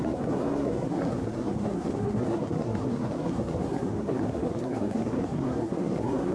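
Wind rushing hard over the microphone of a two-seater iceboat sailing fast across the ice in a strong wind: a loud, steady rush.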